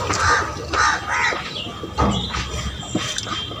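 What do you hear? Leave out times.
A bird cawing repeatedly.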